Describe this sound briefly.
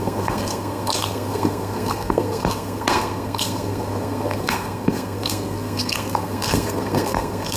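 Close-up eating sounds: a mouthful of rice and curry being chewed with many irregular wet clicks and smacks, and fingers mixing rice and curry on a steel plate. A steady low hum runs underneath.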